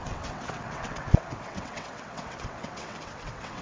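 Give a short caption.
Hoofbeats of a grey horse moving over wet sand arena footing: scattered soft clicks and thuds.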